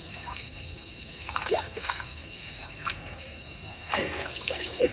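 Water sloshing, splashing and dripping as a landing net holding a freshly caught catfish is lifted out of the water, with scattered short splashes and drips.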